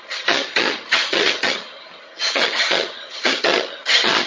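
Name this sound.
punches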